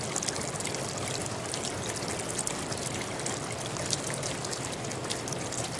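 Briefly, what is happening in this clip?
Small stream trickling and splashing over rocks: a steady rush of running water dotted with many small splashes.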